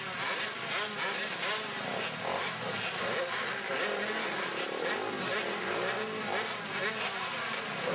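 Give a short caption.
Several small pit bike engines revving up and down over one another as they race around a dirt track.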